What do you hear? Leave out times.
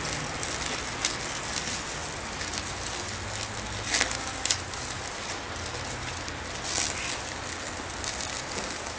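Charcoal fire crackling in a kettle grill under meat: a steady hiss with scattered sharp pops.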